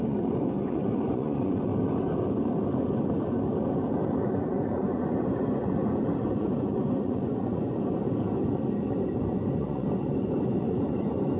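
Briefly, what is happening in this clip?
Handheld gas blowtorch burning with a steady rush, its flame held on a copper solder-ring fitting to heat the joint until the solder melts.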